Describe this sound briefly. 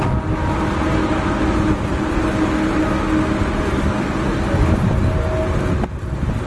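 Steady low rumbling background noise with no distinct sound events standing out.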